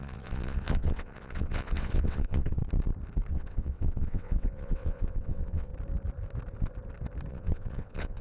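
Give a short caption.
Wind rushing over the microphone of a camera riding along a paved path, with loud knocks and bursts from jolts.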